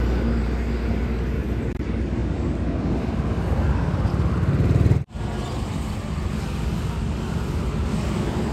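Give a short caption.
Steady rumble of road traffic from vehicles passing on a nearby road.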